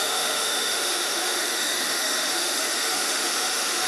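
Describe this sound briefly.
Mastercraft 7-inch wet tile saw running under load, its blade grinding through a wet ceramic tile. The motor keeps a steady multi-pitched whine over a gritty hiss.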